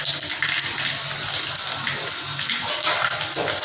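Hot oil in a small iron tempering pan on a gas burner, sizzling with scattered sharp crackles and pops.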